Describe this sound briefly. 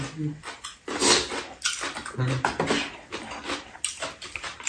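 Two people eating noodles: slurping and chewing, with metal utensils clicking against the bowls.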